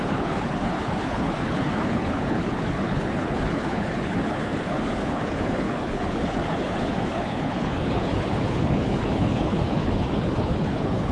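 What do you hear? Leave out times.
Surf on a sandy beach.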